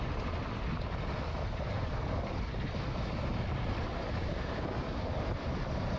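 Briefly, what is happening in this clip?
Dirt bike riding down a long, steep dirt track, its engine running steadily under heavy wind buffeting on the microphone.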